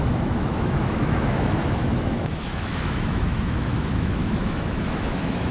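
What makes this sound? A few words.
wind and surf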